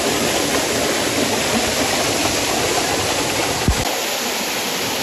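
Water rushing and splashing steadily over rocks in a shallow stream cascade. About three and a half seconds in there is a brief low thump.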